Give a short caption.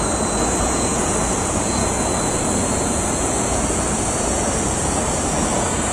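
The twin jet engines of a Boeing 767-300 running at low power as the airliner rolls slowly on the runway after landing: a steady distant rumble and hiss, with a constant high-pitched hiss over it.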